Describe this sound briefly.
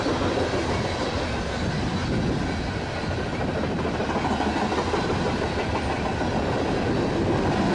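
Freight train of coal hopper cars rolling past, loud and steady: the rumble of steel wheels on rail with a dense clatter of wheels over rail joints.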